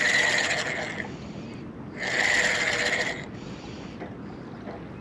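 Penn spinning reel being cranked in two quick bursts of a second or so each, its gears whirring as line is wound in.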